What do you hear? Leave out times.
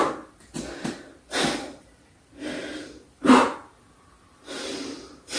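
A man breathing hard while holding a forearm plank.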